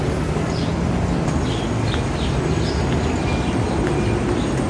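City street ambience: a steady low rumble of traffic, with a few short high chirps scattered through it.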